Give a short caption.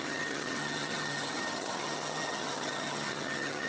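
Eureka Bravo upright vacuum running steadily, its motor just partially rebuilt with one new bearing, a steady high whine over the airflow roar.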